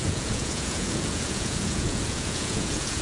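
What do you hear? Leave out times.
Thunder rumbling almost without pause in a thunderstorm, swelling in several louder surges, over the steady hiss of falling rain.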